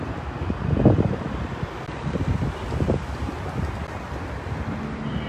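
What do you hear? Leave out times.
Street ambience of road traffic running steadily, with faint indistinct voices.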